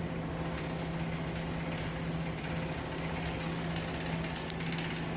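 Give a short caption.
Foundry sand machine running steadily: a constant motor hum over an even mechanical rumble and hiss.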